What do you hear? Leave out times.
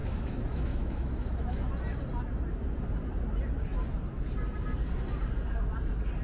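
City street sound at a busy intersection: road traffic of cars and trucks passing and idling, with the voices of people waiting nearby.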